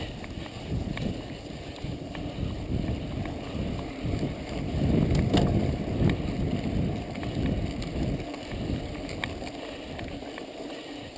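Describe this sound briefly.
Mountain bike ridden over a sandy dirt track, heard through a handlebar-mounted action camera: rough, uneven wind rumble and rattling from the bike and tyres on the ground.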